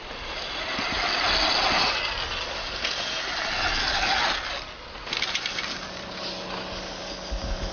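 Electric dirt bikes riding on a dirt track: two long swells of tyre noise on loose dirt, then a steady low motor hum in the last few seconds.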